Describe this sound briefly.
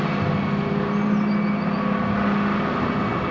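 Dennis Elite 6 refuse truck's diesel engine running as the truck drives slowly along, heard from beside it, with a steady hum.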